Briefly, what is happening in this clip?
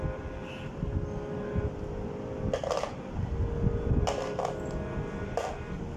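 Plastic toy blocks knocking against a hollow plastic shape-sorter bucket.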